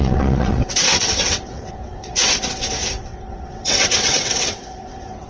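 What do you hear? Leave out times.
Electric arc welding on sheet steel.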